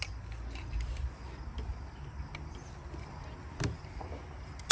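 Sharp metallic click near the end of an AR-15 lower's fire-control group as the hammer falls when the trigger breaks under a trigger pull gauge, at a little over 6.5 pounds. A fainter click comes about a second before, over a low steady rumble.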